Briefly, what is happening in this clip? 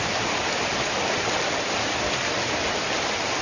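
Heavy monsoon rain falling steadily on a street and running water, heard as an even hiss.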